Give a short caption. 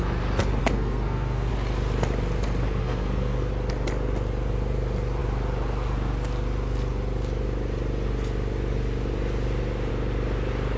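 Subaru Legacy Touring Wagon 2.0 GT spec.B's EJ20 turbocharged boxer four idling steadily, heard at its exhaust tailpipes.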